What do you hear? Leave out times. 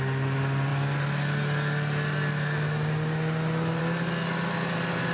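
Snowmobile engine running under way.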